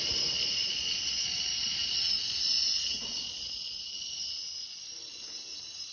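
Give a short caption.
Titanium-alloy ultrasonic probe sonicating liquid in a glass beaker: a steady high-pitched hiss made of several shrill tones, the sound of cavitation in the liquid.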